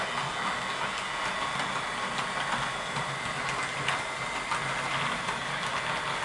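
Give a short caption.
HO-scale model train running on the layout's track.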